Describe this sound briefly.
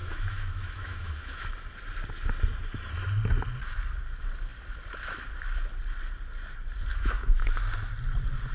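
Seawater rushing and sloshing over a GoPro as it skims along the ocean surface, dipping in and out of the waves.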